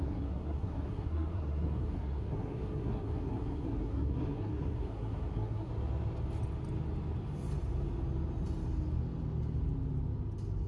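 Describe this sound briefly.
BMW compact M3's engine heard from inside the cabin at road speed over a heavy, steady low rumble of road and tyre noise.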